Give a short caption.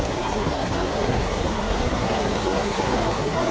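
Muddy floodwater rushing fast over fields and a track, a steady rushing noise, with wind buffeting the microphone.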